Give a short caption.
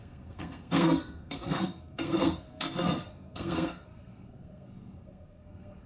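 Delta compound miter saw's cast miter turntable being swung back and forth on its base, metal scraping and rubbing against metal in short strokes.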